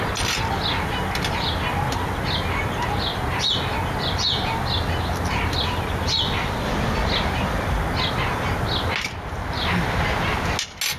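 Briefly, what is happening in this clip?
Small birds chirping in short repeated calls over a steady outdoor background.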